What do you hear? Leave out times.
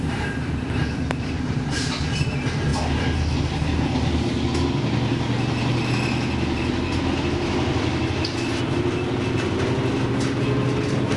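Inside the cabin of a LiAZ-677M bus, its V8 petrol engine runs with a deep hum and the body and fittings rattle.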